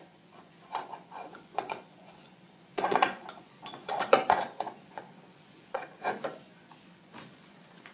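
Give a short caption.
Irregular knocks and clatter of small hard objects being handled in a wooden compartment box.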